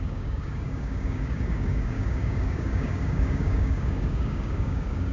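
Engine and road noise of a Volkswagen car heard from inside the cabin while it is driven, growing louder with a slightly rising engine note to about three seconds in, then easing a little.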